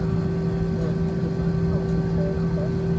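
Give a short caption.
Jet airliner cabin noise while taxiing: a steady engine hum and rumble at a constant level.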